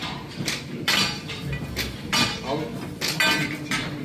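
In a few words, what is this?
metal clinking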